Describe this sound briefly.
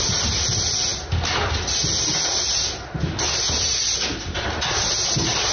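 Airless paint spray gun hissing in repeated bursts as the trigger is pulled and released.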